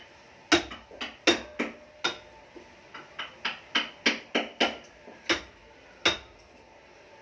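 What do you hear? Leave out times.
Hand carving wood with a hammer and chisel: the hammer taps the chisel into the wood in irregular runs of quick light taps, broken by a few harder single blows.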